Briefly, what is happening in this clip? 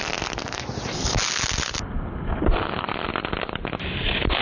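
Rapid, dense crackling and popping of small firecracker-type pyrotechnic charges.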